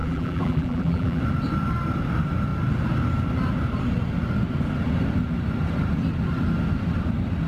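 Shinkansen bullet train heard from inside the carriage at speed: a steady low rumble of running noise with a faint, high, steady whine over it.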